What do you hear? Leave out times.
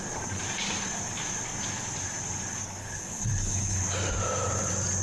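Steady high-pitched chorus of insects, such as crickets.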